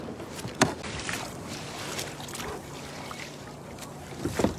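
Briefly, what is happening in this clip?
Handling noise aboard a fishing kayak: scattered sharp knocks and rustling against the hull and gear as the paddler reaches and pulls.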